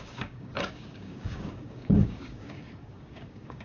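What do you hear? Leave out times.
Plastic snap-in clips of a ThinkPad E480 laptop's bottom cover clicking and snapping loose as a plastic card is worked around the seam, with irregular sharp clicks and a couple of louder snaps carrying a dull knock.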